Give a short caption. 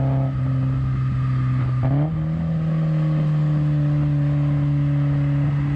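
Nissan KA24DE 2.4-litre four-cylinder running through 4-2-1 headers, a high-flow cat and an HKS Hi-Power exhaust while the car is driven.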